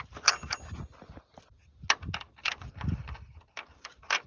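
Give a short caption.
A steel hex nut being spun by hand onto a half-inch hex bolt through a large washer, the hardware giving off irregular small metallic clicks and clinks.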